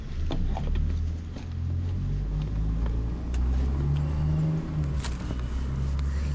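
A low, steady rumble of a running engine, with faint clicks and crinkles of plastic sheeting as a spin-on oil filter is turned on by hand.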